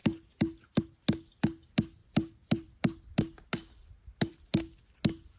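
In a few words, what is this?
hammering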